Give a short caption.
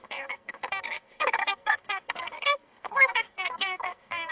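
Speech sped up by fast-forward playback: a voice turned into rapid, high-pitched chatter.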